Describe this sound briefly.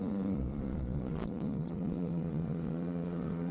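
Polaris 850 Assault snowmobile's two-stroke twin engine running under way at a steady note that sags slightly.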